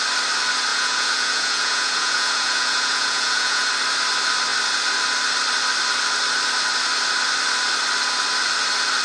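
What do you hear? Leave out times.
A steady, unchanging electrical whine made of several fixed high tones over a faint hiss.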